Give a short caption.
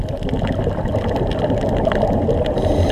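Underwater sound on a coral reef.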